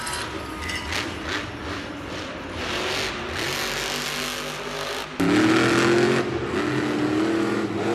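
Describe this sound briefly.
Monster truck engine revving over a noisy arena background.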